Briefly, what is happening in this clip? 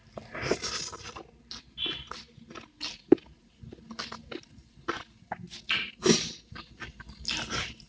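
Close-miked eating: soft, irregular crunching and chewing with scattered bites and mouth smacks.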